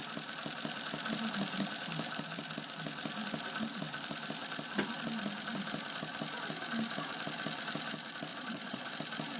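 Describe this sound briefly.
Bob Shores 'Little Angel' model hit-and-miss engine, a tiny single cylinder of half-inch bore, running steadily with a fast, even string of sharp pops. The hit-and-miss governor is not connected, so it runs continuously instead of coasting between firings.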